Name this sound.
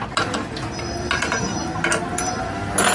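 metal tools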